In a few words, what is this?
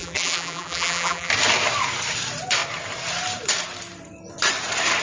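hoe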